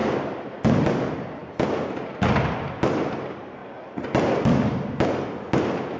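Aerial firework shells bursting overhead: about a dozen sharp bangs in quick, uneven succession, each trailing off in an echo.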